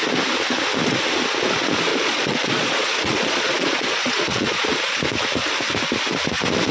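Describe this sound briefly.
Heavy rain falling steadily, with a dense patter of close drops striking all through.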